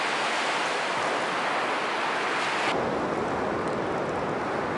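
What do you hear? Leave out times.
Ocean surf breaking on the beach, mixed with wind on the microphone: a steady rushing noise.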